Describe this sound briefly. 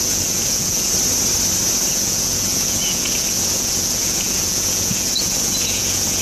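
Steady, shrill chorus of crickets or similar insects, with a few faint clicks and rustles scattered through it.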